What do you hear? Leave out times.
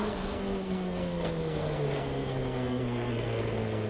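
Kawasaki ZX-10R inline-four engine running under way through the gears.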